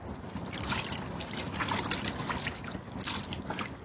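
Water trickling and sloshing in a cast-iron kazan as it is rinsed, with scattered small clicks and one louder click about three seconds in.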